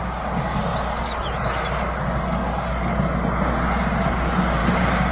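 Narrow-gauge TU47 diesel locomotive running in the distance: a steady low engine drone that slowly grows louder as it approaches.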